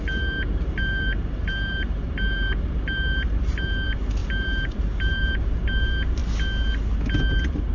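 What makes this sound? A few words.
reversing beeper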